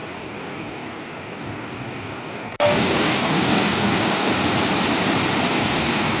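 Loud, steady rush of water pouring over a rocky cascade waterfall. It starts abruptly about two and a half seconds in, replacing a fainter steady rush of water.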